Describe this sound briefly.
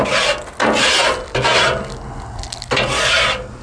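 A metal-bladed scraper with a wooden handle rasping across the steel cooktop of a Blackstone griddle, scraping off cooked-on food bits.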